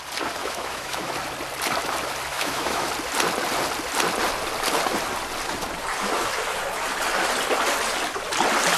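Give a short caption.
Pool water splashing and sloshing in irregular surges, as of someone swimming.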